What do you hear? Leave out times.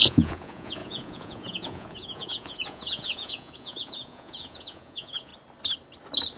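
A box of week-old chicks peeping steadily, a constant stream of short, high cheeps.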